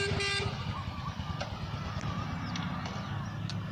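A vehicle horn giving two short toots in the first half second, followed by a low engine running steadily, with a few sharp clicks over it.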